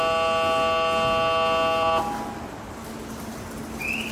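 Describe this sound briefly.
Departure warning signal for a limited express.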